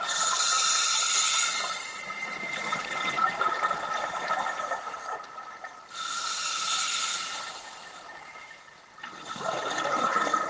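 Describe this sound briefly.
A scuba diver breathing through a regulator underwater: about five breaths, each a short, sharp hiss on the inhale alternating with a longer rush of exhaled bubbles.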